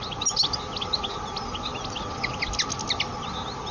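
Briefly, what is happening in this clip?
A flock of European goldfinches calling.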